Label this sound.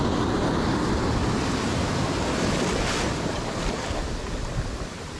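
ocean surf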